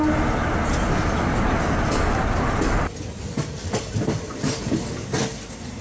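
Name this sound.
train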